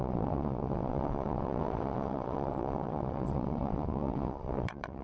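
Wind rushing over the camera's microphone in flight under a tandem paraglider, a loud, steady rush that eases a little near the end. Two quick clicks come just before it stops.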